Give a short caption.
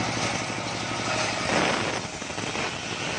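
Homemade engine-driven circular saw bench running, its large toothed blade ripping coconut-wood planks lengthwise. The cutting noise swells and eases as the boards are fed.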